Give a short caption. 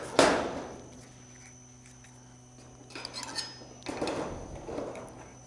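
Tin snips cutting and clicking on thin steel barge capping flashing, with sharp metallic clanks as the sheet is handled against the roof ribs.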